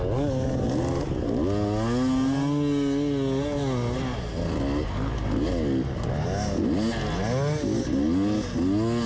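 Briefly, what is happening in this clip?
Enduro dirt bike engine heard on board, its revs rising and falling over and over as the rider works the throttle and gears on a dirt track, over a steady rush of wind and ground noise.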